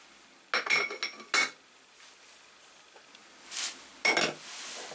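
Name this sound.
moka pot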